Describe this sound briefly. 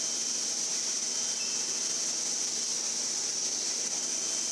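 Loud, steady noise of particleboard production-line machinery running, with a low hum and a high whine held through it.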